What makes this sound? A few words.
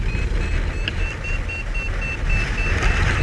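variometer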